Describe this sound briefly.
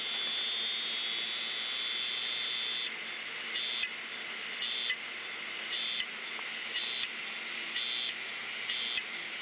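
Open 500 GB Maxtor hard drive whining at a high pitch as its platters spin up.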